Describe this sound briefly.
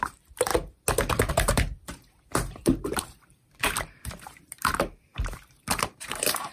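Clear slime being stretched, folded and squeezed by hand, giving irregular sticky clicks and small pops.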